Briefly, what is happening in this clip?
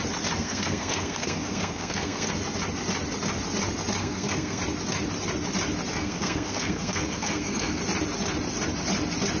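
Vertical form-fill-seal sachet packing machine running empty at 180 bags a minute: its sealing and cutting jaws cycle in a rapid, even clatter over a steady high hiss and low hum.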